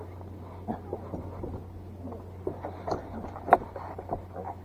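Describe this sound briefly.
Light taps and rustling as a freshly caught nirogi (ponyfish) is picked up off a wooden deck in a cloth towel and unhooked.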